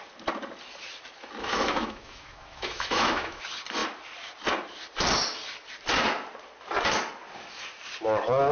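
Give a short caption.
Irregular knocking and scraping of a chimney inspection camera head rubbing against the flue tile liner as it is lowered down a heating flue.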